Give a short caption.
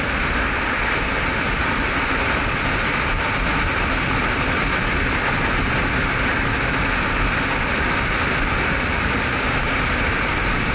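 Motorcycle riding at steady road speed, its engine running as a low drone under a continuous rush of wind over the rider-mounted camera's microphone.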